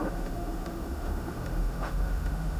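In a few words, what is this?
vehicle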